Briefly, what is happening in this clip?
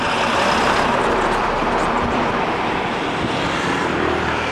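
Water washing over shore rocks.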